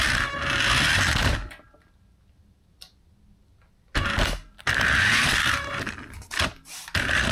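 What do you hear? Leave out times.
Toy RC car's electric motor and gears running in surges as it drives over a hard wooden floor, heard up close from a camera riding on the car.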